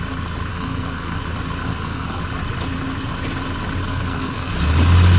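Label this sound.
pickup truck engine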